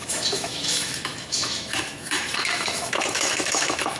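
Light metallic clicks and taps of a screwdriver and small steel parts being worked around the clutch fork on a bare Honda manual transmission case, with clusters of quick clicks about two and three seconds in.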